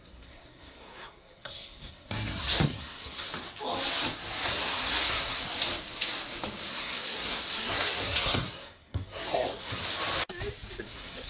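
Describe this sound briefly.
A large plastic crate being pushed and dragged across the floor.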